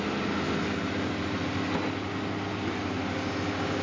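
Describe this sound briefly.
Diesel engine and hydraulics of a Hitachi Zaxis ZX470-3 high-reach demolition excavator running under working load, its pitch rising and falling as the boom and grapple move.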